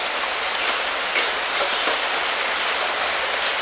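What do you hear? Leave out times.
Steady rain falling on a puddle strewn with fallen maple leaves: an even hiss with many separate drops hitting sharply throughout.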